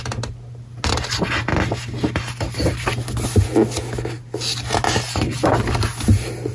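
Paper pages of a thick hardback book being turned and handled: soft rustling and rubbing with a few light ticks, starting about a second in.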